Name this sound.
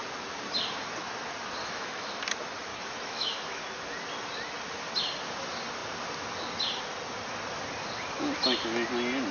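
insect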